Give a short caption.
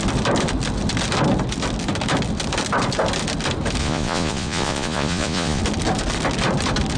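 Rain pelting the roof and windshield of a moving car, heard from inside as a dense, steady patter over the car's low, even drone.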